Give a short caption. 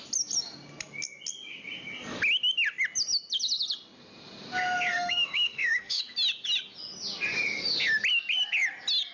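Orange-headed thrush (anis merah) singing loudly: a long run of rapid, varied chirps, whistles and trills, in phrases broken by short pauses.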